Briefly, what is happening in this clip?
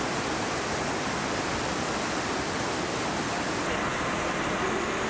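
Steady rushing of the flooded Evinos river, its brown floodwater churning past an eroding bank.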